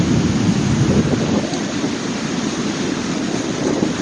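Steady rush of ocean surf washing onto a sandy beach, mixed with wind buffeting the microphone.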